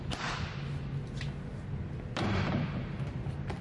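A sharp click, then about two seconds later a louder knock with a short rushing tail: the latch and door of a fibreglass boat console being opened.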